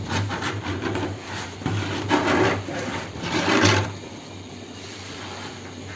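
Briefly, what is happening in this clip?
Irregular scraping and scratching strokes of a sewing-needle circle-cutting jig being worked around a 0.8 mm Sunmica laminate sheet, scoring out a round disc.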